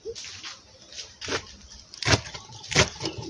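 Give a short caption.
Kitchen knife chopping fresh spinach and scent leaves on a wooden cutting board. A few scattered knocks come first.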